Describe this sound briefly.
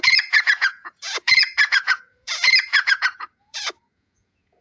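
Grey francolins calling.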